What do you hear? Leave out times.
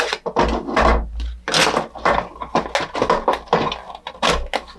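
Hard plastic toy kitchen parts being handled and pried apart: an irregular run of clacks, knocks and scrapes.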